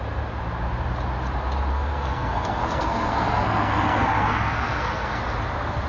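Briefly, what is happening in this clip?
Street traffic.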